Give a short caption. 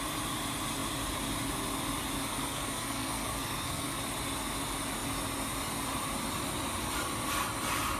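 Jonsen Sander SD300-WJS+3D wet deburring machine running steadily, its planetary disc brush heads spinning over the conveyor.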